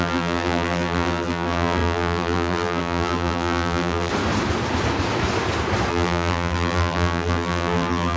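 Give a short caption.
Freight train of tank cars and boxcars rolling past close by: steel wheels running on the rails with a steady, loud rumble and clatter.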